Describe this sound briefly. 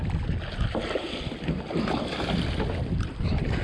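A small boat on open water: wind on the microphone and water against the hull over a steady low rumble.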